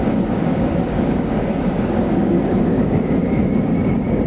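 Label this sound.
jet engine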